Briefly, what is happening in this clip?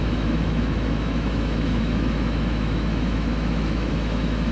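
Steady outdoor background rumble with a constant low hum and a faint, steady high tone, unchanging throughout; no vehicle passes.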